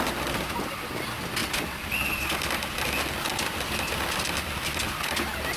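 Miniature railway train running along the track: a steady low engine hum with sharp clicks about every two seconds as the wheels cross rail joints, and a brief high squeak about halfway through.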